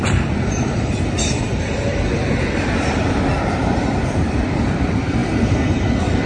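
Union Pacific double-stack intermodal train's well cars rolling past close by, a steady rumble of steel wheels on rail. Two brief sharp clicks come about half a second and a second in.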